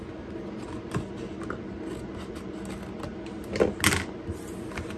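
Small craft scissors snipping off the overhanging end of a paper strip on a cardstock card, with faint clicks. A brief, louder paper rustle comes about four seconds in as the card is handled.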